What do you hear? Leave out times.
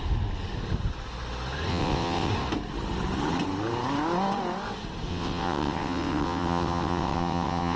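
Suzuki GSX-R 600 inline-four motorcycle engine powering an off-road buggy driven across grass, its revs rising and falling repeatedly.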